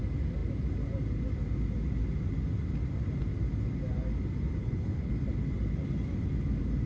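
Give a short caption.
Boeing 737-800 cabin noise in flight: the steady low roar of the CFM56 turbofans and airflow, heard through the cabin, with a thin steady whine.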